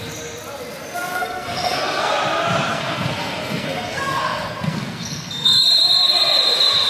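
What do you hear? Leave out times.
Youth basketball game in an echoing gymnasium: a basketball bouncing on the hardwood floor amid players' and spectators' shouts and calls.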